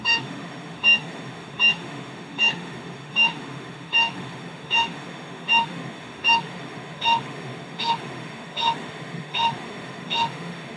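Secret RF microneedling machine beeping at an even pace, a little more than once a second. Each short beep marks a radio-frequency needle pulse as the handpiece is stamped step by step along the neck.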